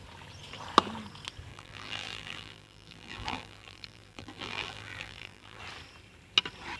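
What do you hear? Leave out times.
Metal spatula stirring chicken pieces in a thick masala in a steel karahi: repeated scraping strokes against the pan with a few sharp clinks.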